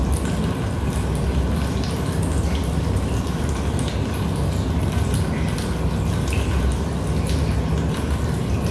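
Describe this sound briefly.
Raindrops dripping into a basement: small, irregular drips over a steady low background noise.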